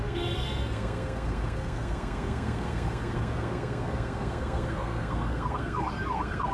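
Siren wailing in fast rising-and-falling sweeps, a few per second, which begin about halfway through over a steady low rumble.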